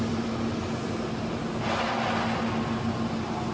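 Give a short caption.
Steady machine hum with a constant low tone, from running equipment.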